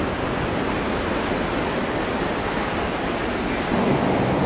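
Steady rushing noise of a CRH high-speed train running through snow, growing a little louder about four seconds in.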